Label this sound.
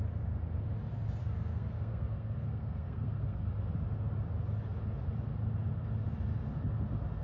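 motor grader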